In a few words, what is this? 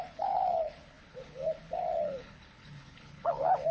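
dove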